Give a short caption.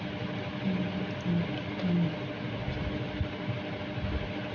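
Steady low mechanical hum, like a running fan, in a small room.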